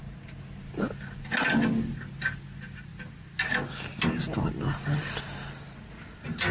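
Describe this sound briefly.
Irregular metallic clicks and knocks of a spanner working a transmission cooler line fitting on a radiator as it is tightened, over a steady low hum.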